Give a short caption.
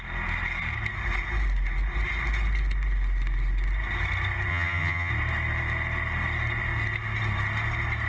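Polaris RZR Turbo side-by-side's turbocharged twin-cylinder engine running under load as it is driven over sand, the engine note rising and falling with the throttle.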